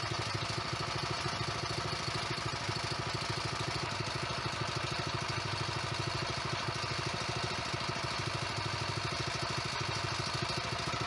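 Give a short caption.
Harbor Freight Predator 212 single-cylinder four-stroke engine running steadily, holding one speed throughout.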